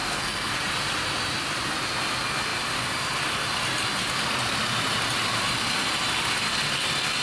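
OO gauge model train running along the track: a steady whirr of motor and wheels that grows gradually louder as it approaches.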